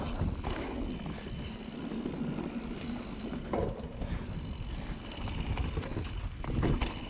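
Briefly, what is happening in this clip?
Mountain bike descending a dirt trail: tyres running and skidding over dirt and rocks, with the bike rattling and knocking over bumps. Wind buffets the microphone throughout.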